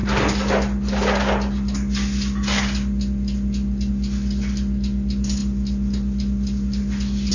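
A steady low hum on one fixed tone, with a few brief faint scuffs in the first three seconds.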